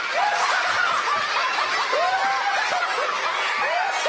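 A studio audience of young children laughing together: many high voices overlapping in continuous laughter that holds steady throughout.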